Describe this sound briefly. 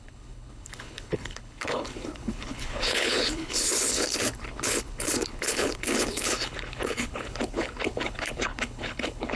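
Cooked king crab being eaten close to the microphone: the leg shell crackling and snipping under kitchen scissors, meat tearing out of the shell, and chewing, in a run of crisp clicks and crunches.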